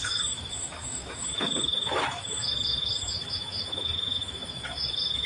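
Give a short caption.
Crickets chirping: one continuous high trill with other insects calling in quick, evenly spaced pulses above it. A few faint knocks and rustles come in between.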